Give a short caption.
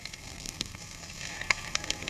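Underwater sound picked up by an action camera in its waterproof housing.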